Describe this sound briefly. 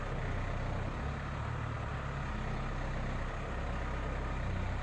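Tractor diesel engine running while the front loader digs into and lifts a load of manure, its engine note shifting up and down with the work.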